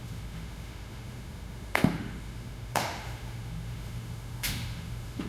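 Sharp smacks of a baseball during an infielder's fielding and throwing drill, several in a row a second or two apart, with a double smack about two seconds in. Each has a short echo, and a steady low hum runs underneath.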